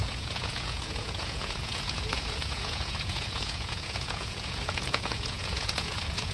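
Rain falling steadily: an even hiss of rain with many small scattered drop ticks.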